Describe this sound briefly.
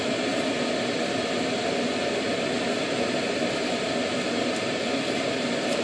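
Steady hum and hiss of room ventilation, even and unchanging.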